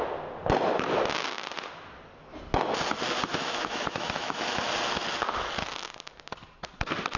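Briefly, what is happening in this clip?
Consumer fireworks going off.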